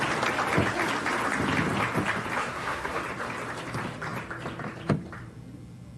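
A crowd applauding, the clapping slowly dying away over about five seconds, with a single thump near the end.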